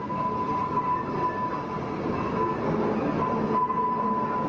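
Steam train rolling slowly into the station, a steady rumble of wheels on rails with a thin, steady squeal from the wheels on the curved platform track, joined by a lower squeal near the end.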